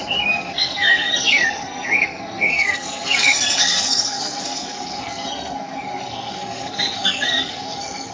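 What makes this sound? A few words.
bird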